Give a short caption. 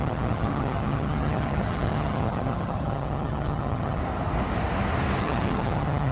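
Steady hum of distant road traffic, an even rushing noise with a low rumble underneath.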